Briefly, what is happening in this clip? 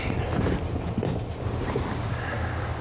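A fold-and-tumble sleeper sofa being opened by hand, with scattered soft knocks and thumps from the seat frame and cushions as it is lifted and folded down.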